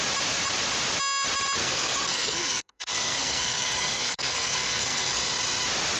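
Loud burst of harsh static hiss from a video-call audio glitch, with faint steady whistling tones inside it, cutting out to silence briefly about two and a half seconds in and twice more near the end.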